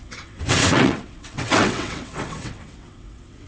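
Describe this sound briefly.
A series of knocks and clatters from hard objects being handled and set down.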